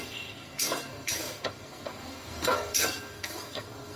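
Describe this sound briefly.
A spatula scraping and knocking against a kadai as ground chana dal is stirred and roasted in ghee.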